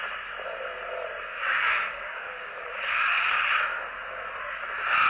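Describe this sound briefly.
Narrow-band, radio-like recording full of steady static hiss.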